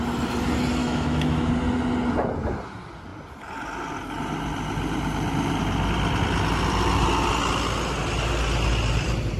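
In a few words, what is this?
truck traffic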